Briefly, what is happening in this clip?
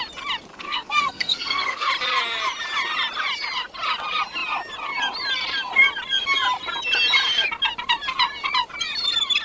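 A flock of birds calling at once: a dense, quiet chatter of many overlapping short chirps and squawks that never lets up.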